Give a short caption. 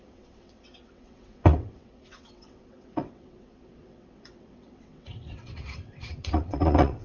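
Kitchen handling clatter: a rum bottle, a measuring cup and a glass blender jar knocked and set down on a countertop. There are a few single knocks.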